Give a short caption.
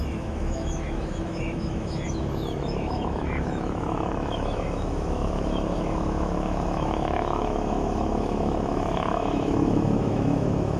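Helicopter flying overhead.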